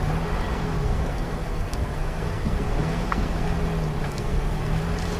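Car driving slowly over a snowy dirt track: a steady engine hum with a low rumble of tyres.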